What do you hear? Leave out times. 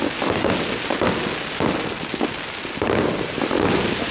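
Fireworks display.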